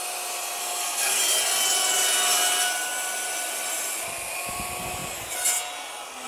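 Evolution RAGE2 355 mm TCT multipurpose chop saw with its motor running as its blade cuts through timber studded with nails; the cut is loudest for a couple of seconds after about half a second in. The motor runs on after the cut, and its pitch starts to drop near the end as it winds down.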